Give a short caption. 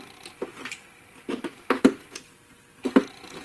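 Irregular light clicks and taps of a small metal bracket and bolt being handled and fitted by hand while mounting a vacuum pump, about a dozen short knocks at uneven spacing.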